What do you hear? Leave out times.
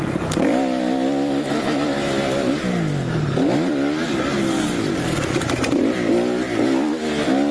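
Honda CRF250R single-cylinder four-stroke motocross engine under hard riding.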